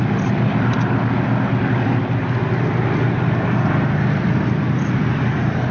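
Two Spitfires flying overhead, their piston engines giving a steady, continuous drone.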